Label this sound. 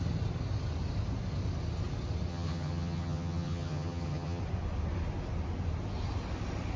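bus engine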